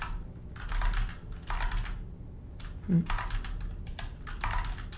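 Typing on a computer keyboard: several short bursts of keystrokes with pauses between them.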